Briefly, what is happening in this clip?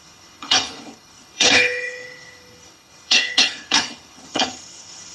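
Sharp metallic clinks and knocks of a nonstick tawa being handled and tilted on a gas stove, six in all: two loud ones.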